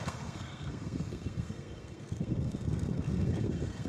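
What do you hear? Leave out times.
Wind buffeting the microphone and low rumble from riding a bicycle along a road.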